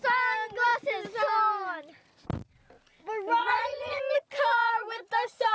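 Two girls singing a made-up tune with long, sliding notes, broken by a single sharp thump about halfway through.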